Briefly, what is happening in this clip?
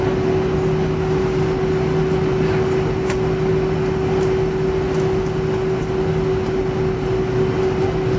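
Airbus A320 cabin noise while taxiing: the steady rumble and hum of the jet engines at taxi power, with one constant mid-pitched tone over an even rushing noise.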